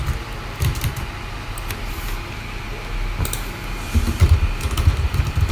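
Typing on a computer keyboard: scattered key clicks at first, then a quicker run of keystrokes in the last two seconds while HTML attributes are typed into a code editor.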